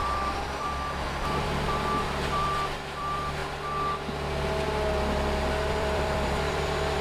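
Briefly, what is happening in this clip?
Case IH 7088 combine's engine running as the machine backs up.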